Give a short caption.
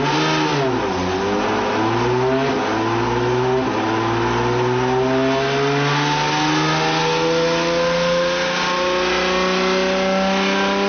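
Homemade 5-litre V12 engine with twelve open exhaust pipes running on a chassis dynamometer: a few short revs up and down.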